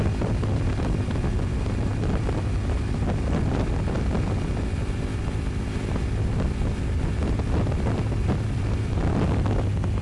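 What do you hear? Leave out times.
Steady engine drone of a vehicle cruising along a road, with heavy wind rushing over the microphone.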